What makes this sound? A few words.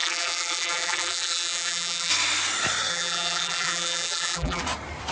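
circular saw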